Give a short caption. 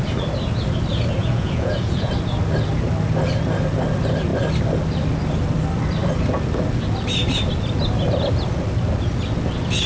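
Birds chirping faintly and intermittently outdoors.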